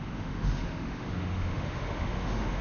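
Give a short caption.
Town-street traffic noise: a motor vehicle passing.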